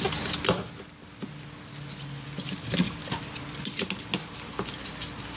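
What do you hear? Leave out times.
Scattered small clicks and rubbing as gloved hands pull the three wire connectors off a Club Car golf cart's plastic forward and reverse switch and push them onto a new switch, with two sharper clicks among them.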